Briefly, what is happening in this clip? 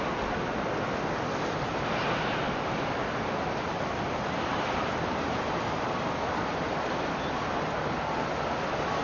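Steady rushing noise of wind and water.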